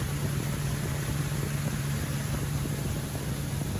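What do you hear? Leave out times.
Boat engine running steadily, a constant low hum over a heavy rushing noise of wind and water.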